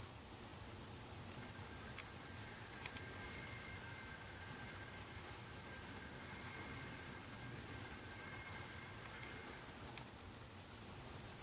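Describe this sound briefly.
A dense, steady, high-pitched chorus of insects such as crickets, unbroken throughout.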